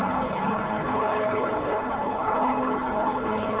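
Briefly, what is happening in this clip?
Bells ringing continuously, many tones overlapping and sustained without a break.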